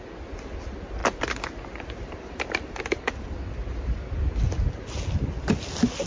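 Footsteps on dry leaf litter and wood chips, with scattered sharp clicks and crackles: one about a second in, a quick cluster a little later, and the loudest near the end.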